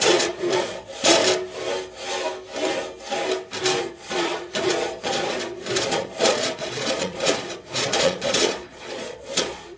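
Long-handled rasp scraping inside a large metal organ pipe in uneven back-and-forth strokes, about two a second, with the pipe ringing along. The harsh scraping is the rasp cutting solder drips off the inside of the pipe.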